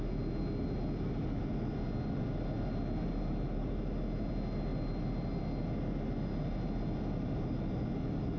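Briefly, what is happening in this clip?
Helicopter in level flight: its engine and rotors run as a loud, even drone with no change in pitch or level, and a faint thin high whine sits above it.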